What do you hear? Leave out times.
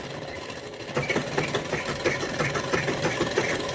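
Domestic straight-stitch sewing machine stitching a seam along the edge of a fabric sleeve, with a steady rhythmic ticking.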